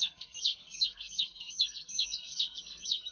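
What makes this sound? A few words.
chick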